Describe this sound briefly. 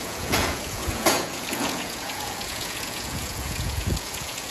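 Heavy monsoon rain falling steadily on a wet street and running off roof edges, an even hiss.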